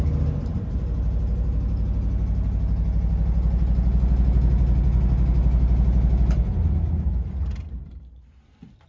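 1979 VW Type 2 bay window bus's air-cooled flat-four engine running steadily, heard from inside the cab; it stops about eight seconds in.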